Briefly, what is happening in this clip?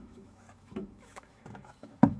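Irregular metal knocks and clunks as a rear suspension strut is worked into place inside a car's wheel arch.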